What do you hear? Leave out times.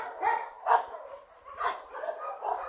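Dogs barking and yipping almost without a break, the calls crowding over one another, with a few short lulls.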